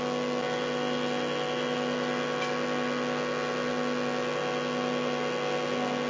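Steady instrumental drone holding one pitch with its overtones, unchanging throughout, with no singing or percussion over it.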